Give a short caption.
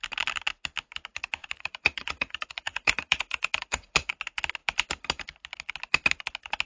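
Feker IK75 V3 gasket-mount mechanical keyboard, stock with its aluminium plate and lubed, filmed switches under OM-profile keycaps, being typed on fast. Keystrokes come in rapid runs separated by short breaks.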